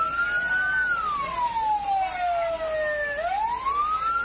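Fire engine siren wailing loudly and close, in slow sweeps: each tone rises quickly, then falls slowly over a few seconds, repeating about every four seconds.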